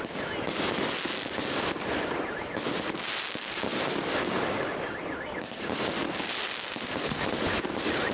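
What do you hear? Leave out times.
Fireworks display: a dense, unbroken run of aerial shell bursts and crackling stars going off in quick succession.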